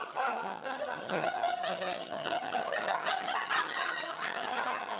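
Live audience laughing and chuckling, mixed with wordless vocal noises and sharp smacking clicks from performers miming frantic eating.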